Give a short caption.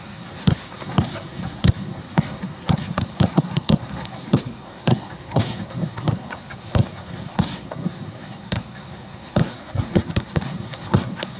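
A football kicked again and again against a rebound wall.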